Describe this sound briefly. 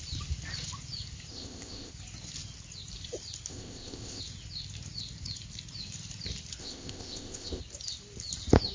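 Puppies feeding from a small metal bowl.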